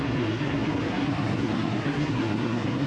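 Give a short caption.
Norfolk Southern diesel freight locomotives running as the train approaches.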